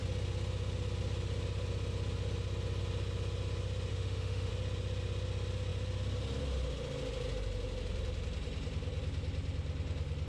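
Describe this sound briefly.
The small Grove Stevedore crane's propane-fuelled Onan engine running steadily.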